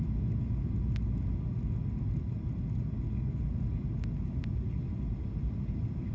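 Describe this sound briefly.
Steady low rumble of the engines and airflow inside a Boeing 737-800's cabin during the landing approach, with a faint steady whine above it.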